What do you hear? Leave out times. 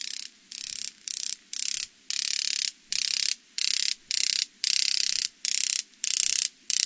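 Male Carlinian snapper grasshopper (Circotettix carlinianus) crepitating in flight.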